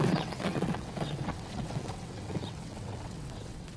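A run of short, light knocks, a few a second, fading away over about three seconds, over a faint steady low hum.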